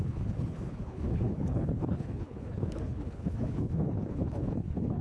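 Wind buffeting the camera microphone, heard as a steady, uneven low rumble, with faint voices under it.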